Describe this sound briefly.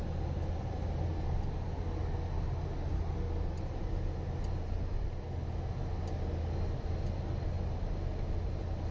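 Truck engine running as the truck drives on a rough dirt road, heard from inside the cab: a steady low drone with a few faint clicks.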